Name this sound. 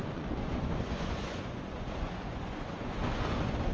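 ocean surf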